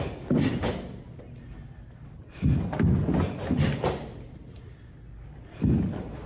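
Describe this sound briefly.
Bare feet stamping and landing on a wooden floor as two karateka turn and kick. The thuds come in three quick bursts of three or four.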